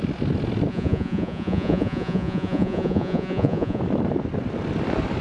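Small single-engine Cessna taxiing at low power: a steady, low engine-and-propeller drone, roughened by wind on the microphone.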